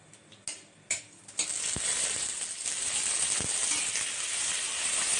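A few sharp clicks, then about a second and a half in a loud, steady sizzle starts as raw green mango slices go into hot mustard oil with spluttering mustard seeds in a metal kadai, with a couple of knocks as pieces land in the pan.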